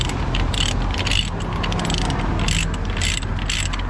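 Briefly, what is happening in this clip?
Heavy truck's engine running with a steady low drone.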